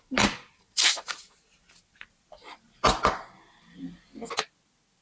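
Banana being peeled by hand: several short, sharp tearing sounds as the peel is pulled down in strips, the loudest about two-thirds of half a second in and again around three seconds in.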